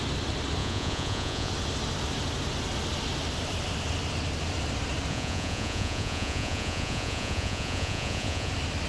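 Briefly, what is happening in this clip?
Cabin noise of a Robinson R44 helicopter in flight: the steady drone of its piston engine and rotors with a rush of air, heard from inside the cabin. A high whine in the noise slowly sinks in pitch.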